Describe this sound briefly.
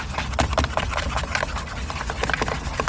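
Small whisk clicking and scraping against a metal camping pan in quick, irregular ticks, whisking a thick béchamel sauce.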